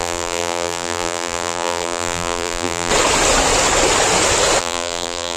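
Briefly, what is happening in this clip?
Shallow stream rushing steadily over rocks, with a few faint, high chirping trills now and then.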